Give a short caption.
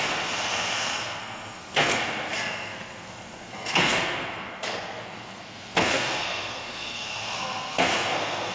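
Automated gantry nailing machine driving nails through plywood sheathing into a wood frame panel.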